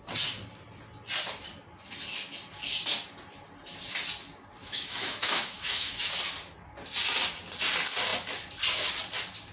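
Clear protective plastic film being pulled and peeled off a new stainless-steel refrigerator door, crinkling and rustling in a string of irregular pulls.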